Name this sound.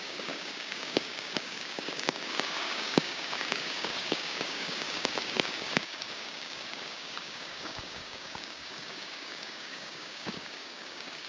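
rain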